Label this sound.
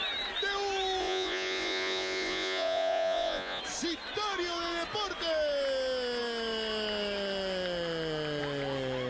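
commentator voice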